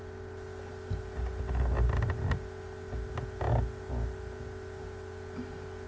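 Steady electrical hum on the recording. From about a second in to about four seconds in, a run of deep bumps and rubbing close to the microphone is heard as the computer is handled.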